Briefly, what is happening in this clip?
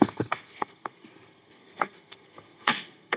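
Scattered sharp clicks and light knocks as a Hakko 936 soldering iron is handled: picked up from its stand and its tip set down against the sensor of a tip thermometer.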